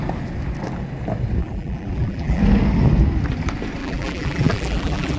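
Low, uneven outdoor rumble of wind and vehicle noise among parked trucks, with a few light knocks and a louder swell in the middle.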